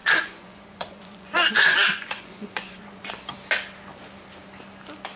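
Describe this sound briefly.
A baby's voice making short excited squeals.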